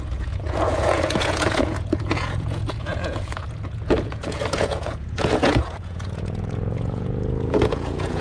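Hollow knocks and scraping of a plastic cooler's lid being handled and fitted shut. The knocks come mostly in the second half, over a steady low rumble.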